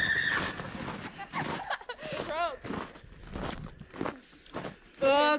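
Young voices shrieking and laughing without words, with short bursts of noise between the cries; the loudest is a long, wavering shriek near the end.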